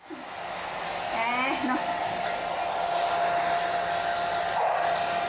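Hair dryer running steadily with a constant motor whine. A pitbull puppy gives a short whine about one and a half seconds in, and another brief cry near the end.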